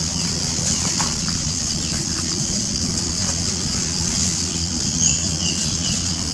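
Outdoor ambience: a steady high-pitched hiss over a low rumble, with a few short, faint bird chirps about five seconds in.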